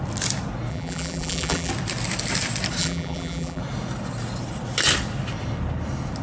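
Grey plastic model-kit sprue being handled: rustling and light clicks of the plastic parts, then a sharper clack about four and a half seconds in as the sprue is laid flat on a cutting mat.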